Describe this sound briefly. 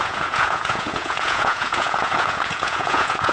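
Brush fire burning through dry undergrowth and vines, crackling densely and without pause.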